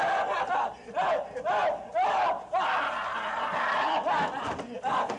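A man crying out over and over in anguish, in short wailing cries broken by sobbing, with one longer drawn-out cry about three seconds in.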